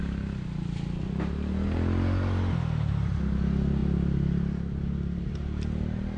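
Vehicle engine accelerating: its pitch climbs, drops sharply at a gear change about two and a half seconds in, then the engine runs on steadily.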